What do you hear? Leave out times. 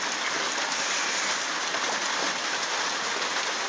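Rain and streams of rainwater pouring into a full plastic water drum, splashing steadily on the churning water surface.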